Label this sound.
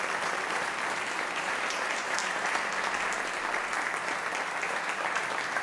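applause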